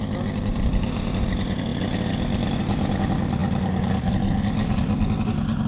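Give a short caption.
Five-cylinder Valach VM-250 R5 radial engine of a half-scale RC Bücker Jungmeister running in flight as the model passes low.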